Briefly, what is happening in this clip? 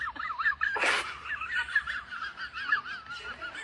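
A crowd laughing continuously: a canned laugh track laid over the clips.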